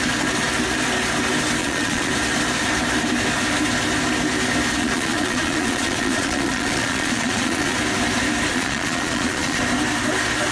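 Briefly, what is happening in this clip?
Bathtub tap running steadily, water pouring into the tub as it fills.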